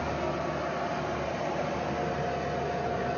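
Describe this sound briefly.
Tractor running steadily under load as it pulls a plastic mulch layer with planter and fertilizer through dry soil, a constant mechanical din with a steady high whine throughout.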